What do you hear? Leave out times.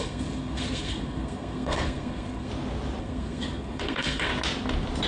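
Plastic panels of a folding mini photo studio box being handled: scattered clicks and knocks.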